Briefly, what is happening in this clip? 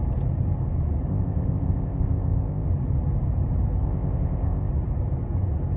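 Steady low rumble of a moving car heard from inside the cabin, engine and tyre noise together.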